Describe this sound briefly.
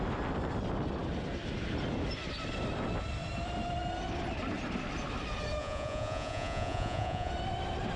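Go-kart at racing speed, driver's-seat perspective: its motor note rises and falls repeatedly as it accelerates and brakes through the corners, over a dense low rumble.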